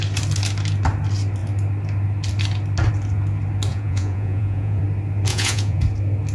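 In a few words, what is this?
kitchen tongs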